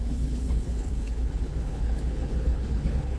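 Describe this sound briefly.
Car engine and road noise heard from inside the cabin while driving slowly: a steady low rumble.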